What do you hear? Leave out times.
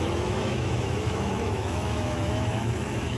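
Several demolition derby pickup truck engines running and revving at once, their pitches rising and falling over each other.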